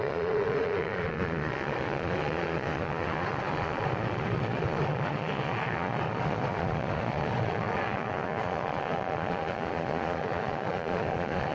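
Boeing 767 airliner's twin jet engines running at low power as it taxis on the ground. The rushing sound stays steady, with a faint engine whine in it that changes pitch partway through.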